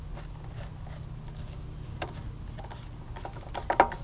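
Screwdriver turning the screw of a plastic air filter cover on a Briggs & Stratton lawnmower engine: scattered light clicks, with a quick run of sharper clicks near the end, over a steady low background hum.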